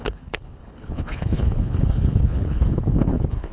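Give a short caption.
Strong wind buffeting the microphone aboard a Hobie 20 sailing catamaran under way, a heavy low rumble.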